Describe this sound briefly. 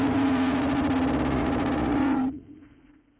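An extremely loud, distorted, sustained roar with one steady pitch that sinks slightly.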